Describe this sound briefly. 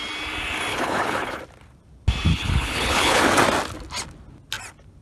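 Traxxas TRX-4 RC crawler's electric motor whining and its tyres crunching over gravel as it drives up, growing louder as it nears.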